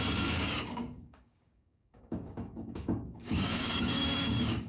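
Cordless drill driver backing Phillips screws out of a washing machine's sheet-metal rear panel, in two runs of about a second each with a steady motor whine. The first run is at the start and the second a little past halfway, with a short pause and a few clicks between.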